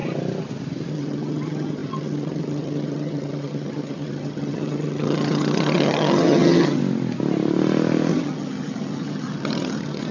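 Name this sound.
motorcycle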